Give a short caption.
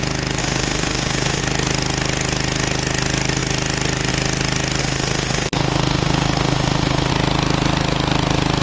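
An engine running steadily with a fast, even chugging pulse.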